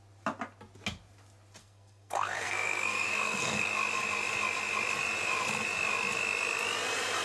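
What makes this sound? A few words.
hand mixer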